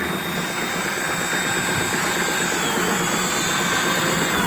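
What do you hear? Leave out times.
Handheld electric paint sprayer running steadily with a high motor whine and a rushing hiss while spraying paint. Its pitch dips and breaks briefly a few times.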